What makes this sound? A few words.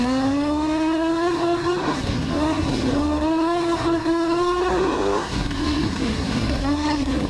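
buggy engine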